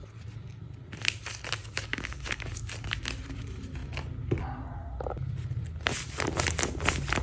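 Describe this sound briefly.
Crinkling and crackling of tape-covered paper squishies being squeezed and handled, in bursts of crackles with short pauses between.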